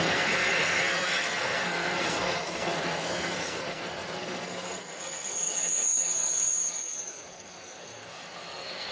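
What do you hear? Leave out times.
Double-stack intermodal well cars rolling past close by.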